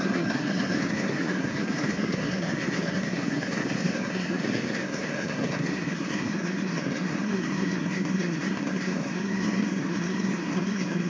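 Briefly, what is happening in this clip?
An engine running steadily at idle: a constant, even hum that gradually gets quieter.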